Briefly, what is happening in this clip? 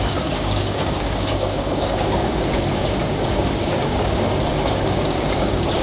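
Washing machine running with a steady low drone, layered with the hiss and patter of rain and running water, with many small scattered drip ticks.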